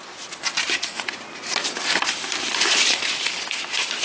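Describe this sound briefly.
Paper instruction leaflets being folded, unfolded and handled.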